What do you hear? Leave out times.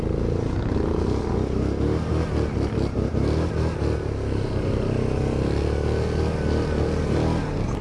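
ATV engines running and being revved.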